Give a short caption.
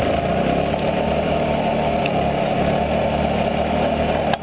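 Can-Am Outlander 650 X mr ATV's V-twin engine running under load on a snowy trail.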